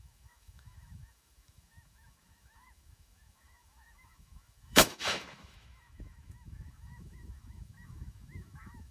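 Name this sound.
rifle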